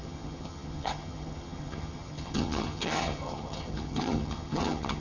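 A dog jumping up against a sliding glass patio door, its paws banging and rattling the glass panel several times from about two and a half seconds in. A single sharp click comes about half a second in.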